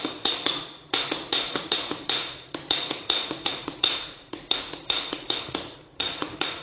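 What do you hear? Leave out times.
A pair of sticks tapped quickly and rhythmically on a hard surface, improvised drumming with a sharp, ringing tick on every stroke.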